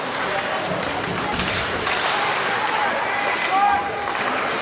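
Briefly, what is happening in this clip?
Rink sound of ice hockey in play: skates scraping the ice, sharp clacks of sticks and puck, and players' short shouts ringing through the arena.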